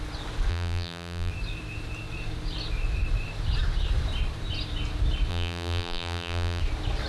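Wind buffeting the microphone with an uneven low rumble. Over it, birds call in a run of short high chirps and brief held notes.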